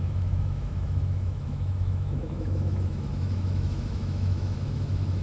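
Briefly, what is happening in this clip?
Electric train on the far track, its motor whine falling steadily in pitch as it slows, with wheel and rail noise and wheel squeal. A steady low hum runs underneath.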